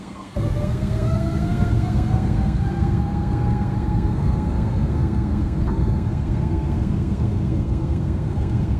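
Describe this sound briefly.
Jet airliner engines heard from inside the cabin at a window seat.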